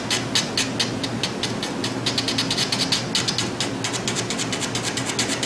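A fine-tip ink pen scratching on paper in quick, short back-and-forth hatching strokes, several a second, to fill in and darken the fur. The strokes come faster and closer together midway.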